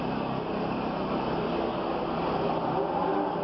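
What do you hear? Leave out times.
Ferrari F430 with Novitec Rosso tuning, its V8 idling with a steady low note.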